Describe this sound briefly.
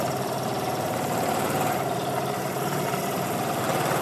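Scroll saw running steadily, its blade reciprocating with a fast mechanical chatter, cutting through a wooden intarsia piece.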